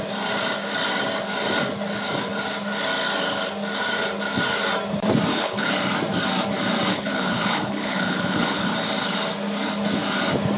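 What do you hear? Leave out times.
Wood lathe turning a wood blank while a hand-held turning tool cuts into the spinning wood, a continuous rough scraping with small irregular clicks and a steady hum underneath.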